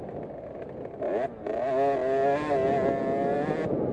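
KTM 50 SX two-stroke minibike engine heard close up from the bike, revving hard. The revs dip briefly about one and a half seconds in, then climb and hold high before wavering again near the end.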